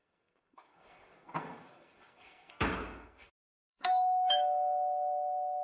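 A two-tone doorbell chime: a higher ding, then a lower dong about half a second later, both tones ringing on and slowly fading. Before it comes a couple of seconds of rustling noise with a louder swell.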